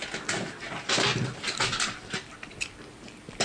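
A cat eating food held out by hand: brief soft crunching and rustling sounds, loudest about a second in and again near the end.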